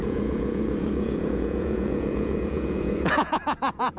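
Honda CRF250 Rally's single-cylinder engine running at a steady cruise, with wind and tyre noise on a paving-block road. About three seconds in the steady sound cuts off abruptly and a quickly rising-and-falling pitched sound takes over.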